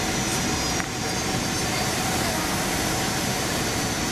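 Steady cabin noise of a British Airways Boeing 767 in flight, heard from a window seat beside the wing: rushing airflow and the wing-mounted Rolls-Royce RB211 turbofan engine running, with a few faint steady tones in the noise.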